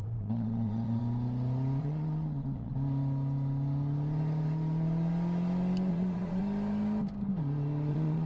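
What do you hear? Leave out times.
Fiat Punto GT Turbo engine, heard from inside the cabin while being driven hard. The engine note climbs steadily in pitch as the revs build and drops sharply at each gear change, several times over.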